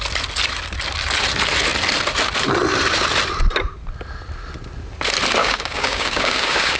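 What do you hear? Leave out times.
Aluminium foil crinkling and tearing as it is peeled open by hand from a thick rested steak.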